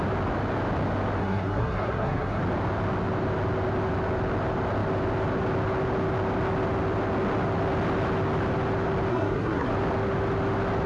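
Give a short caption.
Loud, steady wind rush on the microphone and a steady engine hum from a vehicle cruising at highway speed.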